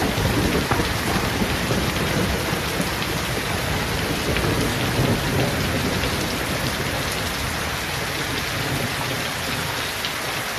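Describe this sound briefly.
Steady rain falling on shrub leaves and a waterlogged paved yard.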